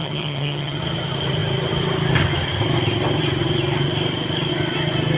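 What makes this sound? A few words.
road noise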